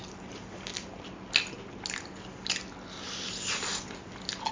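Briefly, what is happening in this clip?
A person chewing a mozzarella corn dog with a crunchy batter crust, close to the microphone: scattered crisp crunches and wet mouth clicks at an uneven pace.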